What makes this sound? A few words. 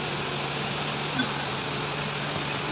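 machinery hum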